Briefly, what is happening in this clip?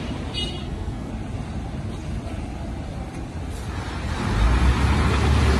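A large Isuzu police truck driving past close by.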